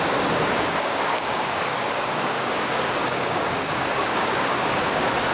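Heavy thunderstorm rain pouring steadily, an even hiss.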